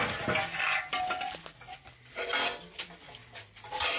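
Hard metal objects clinking and clattering, one clink ringing on for about a second near the start, with a louder clatter near the end.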